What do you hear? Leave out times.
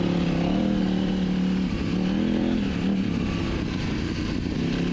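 KTM 790 Adventure R's parallel-twin engine under way, heard from on board.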